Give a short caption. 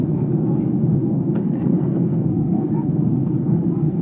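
Steady drone inside the cabin of a Boeing 737 airliner on descent: engine and airflow noise at an even level, with faint passenger chatter in the background.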